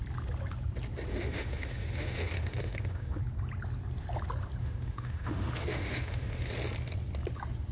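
Water splashing and sloshing as a crowd of fish feed at the surface, with small clicks and slurps and two busier spells of splashing, over a steady low rumble.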